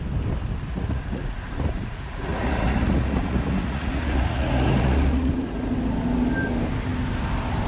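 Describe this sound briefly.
Road sound heard from a moving bicycle: wind rumbling on the microphone.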